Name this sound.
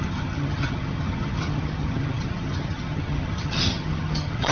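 gunshot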